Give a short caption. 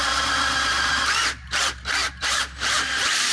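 Cordless drill with a hole saw cutting through a black plastic speaker mounting bracket. It runs in short even pulses.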